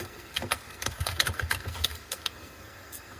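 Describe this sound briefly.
Typing on a Logitech computer keyboard: scattered single keystrokes.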